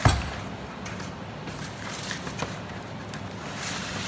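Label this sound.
baking paper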